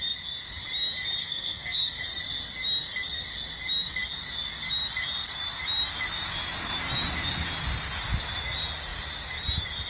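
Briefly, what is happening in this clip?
Night chorus of crickets chirping steadily at a high pitch, over a low rumble.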